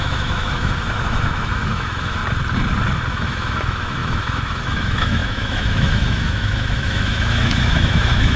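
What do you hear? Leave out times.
Motorcycle riding along a dirt road: the engine runs steadily under a heavy, even wind rumble on the microphone.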